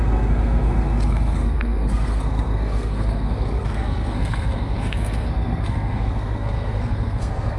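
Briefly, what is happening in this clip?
Scania coach's diesel engine idling: a steady low rumble.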